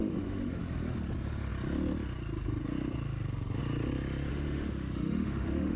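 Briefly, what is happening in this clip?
Dirt bike engine revving up and falling off again and again as it is ridden round a track, with brief drops in the revs a few times.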